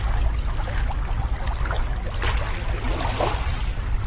Unnamed Road, Croton-On-Hudson, NY, USA - Hudson Croton Point
The Hudson hits the beach at Croton Point in gentle waves. The resonant vibration, hum, and pulses of the trains and machines' big diesel engines along the shore are ever-present.
This recording was taken during artistic research together with Bruce Odland (O+A).
New York, United States, November 2019